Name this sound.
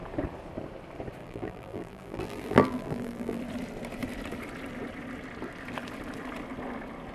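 sizzling food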